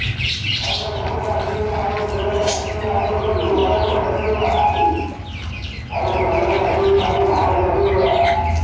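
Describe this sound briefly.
Young ducks and chickens feeding together at a bowl of wet mash: rapid dabbling and pecking of bills in the feed.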